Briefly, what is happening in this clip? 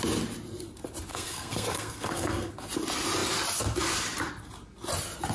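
A corrugated cardboard shipping box being opened by hand: flaps pulled and folded back, and crumpled brown kraft packing paper rustling and crinkling as it is pulled out, in an irregular run of scrapes and rustles. A few sharper knocks stand out.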